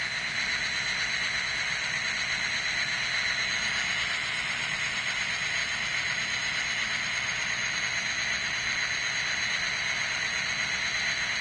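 ESU sound decoder in a Kato N scale F40PH model locomotive playing a diesel locomotive engine sound through its tiny speaker as the model runs, a steady hissy rumble with a few high tones that shift slightly upward about three and a half seconds in.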